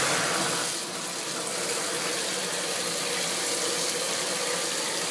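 Bathtub faucet running steadily, water pouring and splashing into the tub, dipping slightly in level about half a second in.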